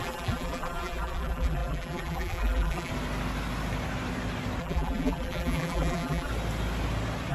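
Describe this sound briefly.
Four-wheel-drive ute driving slowly up a rough dirt track: a steady low engine hum under the rumble of tyres and body, with a few sharp knocks and rattles.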